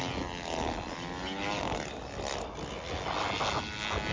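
Skywing Edge 540 radio-controlled aerobatic model plane flying past, its propeller and motor note rising and falling in pitch. The note steadies near the end.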